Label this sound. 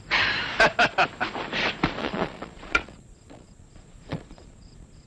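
knocks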